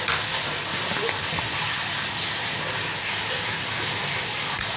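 Steady faint hiss with a few short, light clicks and taps: two at the start, one about one and a half seconds in, and two near the end.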